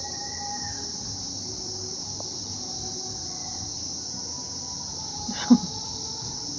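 Steady high-pitched insect chirring throughout. About five seconds in, a single short, sharp sound falls quickly in pitch and stands out above it.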